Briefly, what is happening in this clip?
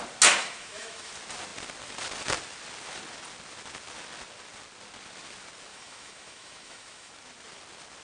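Rattan weapons striking shields and armour in heavy sparring: a few sharp cracks.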